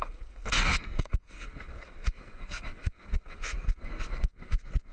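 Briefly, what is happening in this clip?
Handling noise from a moving GoPro camera: a dense, irregular run of knocks, clicks and rubbing over a steady rumble.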